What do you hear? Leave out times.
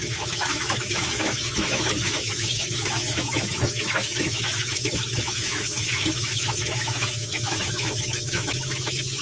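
Kitchen tap running into a basin of water in a stainless-steel sink while raw pork is rinsed and squeezed by hand, the water sloshing and splashing.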